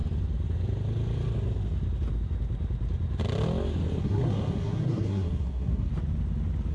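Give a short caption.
Side-by-side UTV engines running steadily.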